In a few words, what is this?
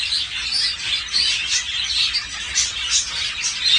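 finch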